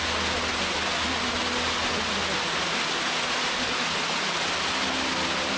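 Curtain waterfall pouring over layered rock ledges: a steady, even rush of falling water that does not change.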